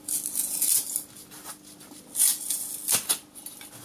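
Thin aluminium wall of a telemetry transmitter's cylindrical housing being torn open and peeled back in a strip, heard as short bursts of metal tearing and scraping: a cluster in the first second, then two sharper ones about two and a half and three seconds in.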